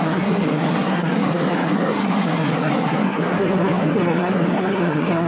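Steady rush of ocean surf breaking on a sandy beach, with one short click a little past halfway.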